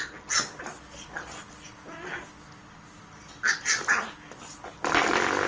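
A spring doorstop twanging as a pug puppy paws and bites at it: several short flicks, then a longer buzzing twang about four and a half seconds in that dies away. The puppy growls along with it.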